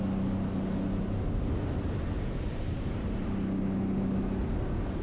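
Bay boat running fast over open sea: a steady rush of wind, spray and wake water. An engine hum comes through near the start and again about halfway through.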